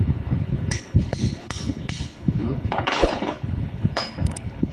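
Sharp metallic taps and clicks from a steel tool working against the steel housing of a Suzuki Skydrive 125's starter clutch (Bendix drive): four spaced about a third of a second apart in the first half, and a pair near the end. In between, about three seconds in, there is a rougher scrubbing noise from a cloth being rubbed over the part.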